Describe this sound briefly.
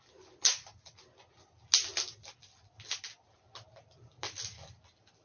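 Toy packaging being handled and pulled open by hand.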